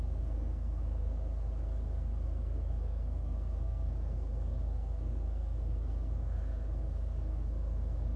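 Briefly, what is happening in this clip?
Steady low rumble of a car heard from inside the cabin, with a faint even hum above it and no change in level.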